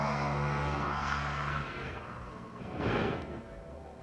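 Motor vehicle engine running with a steady low hum that stops after about two seconds, then a short whoosh about three seconds in.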